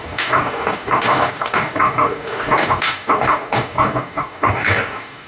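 A spoon scraping and knocking against a pan as chopped onions and green chillies are stirred while they fry. The strokes are quick and irregular and die away about four and a half seconds in.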